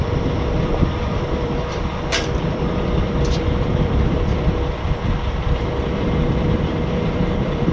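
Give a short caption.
Heavy vehicle engine running steadily.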